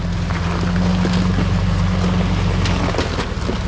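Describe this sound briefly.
Four-wheel-drive truck's engine running steadily at low speed on an off-road trail, with scattered clicks and knocks throughout.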